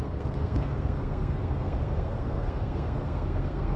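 Steady low rumble of subway station background noise, with no distinct events.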